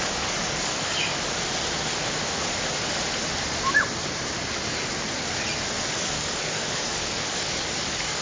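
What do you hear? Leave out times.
Heavy rain pouring down steadily on roofs, aviary mesh and garden plants, with water running off the roof edges. A few brief bird chirps break through.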